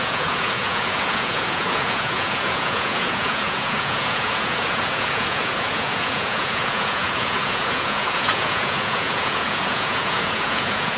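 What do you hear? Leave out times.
Steady rushing of a shallow stream running over rocks. A few faint clicks of bamboo splints being handled are heard over it.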